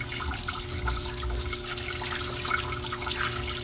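Parts cleaner running as metal U-joint bolts and saddles are rinsed: solvent pouring and trickling over the parts with small clinks, over a steady hum. A sharp clank right at the start.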